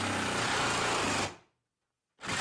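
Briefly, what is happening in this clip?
DeWalt XR compact brushless reciprocating saw with a carbide-tooth blade sawing through screw-filled wood, its pitch sinking as it works.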